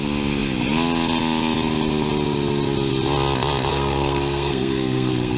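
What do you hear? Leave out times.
Onboard sound of a stock 140cc pit bike's single-cylinder four-stroke engine at race pace, its pitch climbing and falling again and again as the rider shifts and rolls off for corners, with brief sharp drops in the revs several times.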